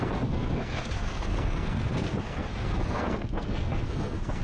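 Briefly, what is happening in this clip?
Wind buffeting the camera microphone on a mountain bike riding fast down a dirt singletrack, over a steady rumble and irregular rattling from the tyres and bike on the rough trail.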